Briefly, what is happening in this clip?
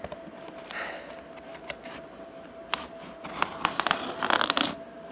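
Hands working a cardboard shipping box and the paper taped over it.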